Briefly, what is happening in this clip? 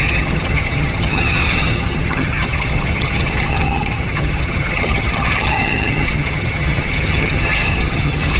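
Sea kayak paddle strokes.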